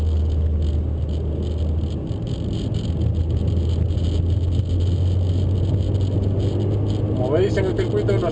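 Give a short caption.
Peugeot RCZ R's turbocharged 1.6-litre four-cylinder engine and road noise heard from inside the cabin on track: a steady low drone with no hard revving.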